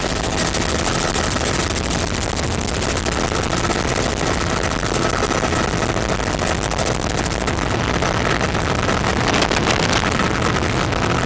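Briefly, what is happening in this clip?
Helicopter engine and rotor noise heard from inside the cabin, loud and steady.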